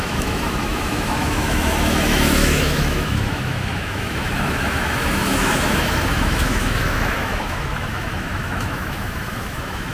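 Street traffic: a steady low rumble of motor scooters and cars, with two vehicles swelling past about two and five seconds in.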